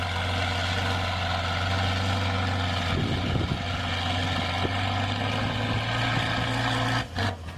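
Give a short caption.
Heavy off-road trial trucks' diesel engines working under load, the revs rising and falling as they climb.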